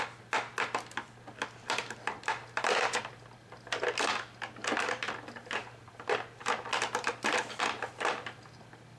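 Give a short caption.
Plastic toy links and rings rattling and clicking against a baby activity jumper's tray as a toddler handles them.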